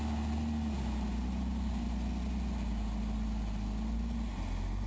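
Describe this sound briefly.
A heavy vehicle's engine running, its low drone shifting in pitch.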